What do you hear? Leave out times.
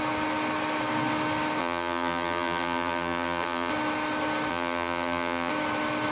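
Handheld hot air gun's blower motor switching on and spinning up to a steady whine as it blows hot air onto a hard-drive circuit board to melt the solder of its connector.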